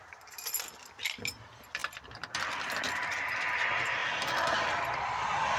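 Sharp metal clicks and rattles as a sliding glass door's latch and handle are worked open. About two and a half seconds in, a steady rushing noise starts and grows louder.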